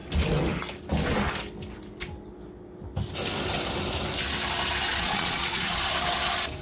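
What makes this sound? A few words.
pouring water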